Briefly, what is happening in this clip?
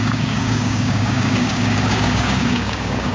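Several Jeep engines running at low speed as the Jeeps crawl along a dirt trail one after another, the engine note rising and falling slightly.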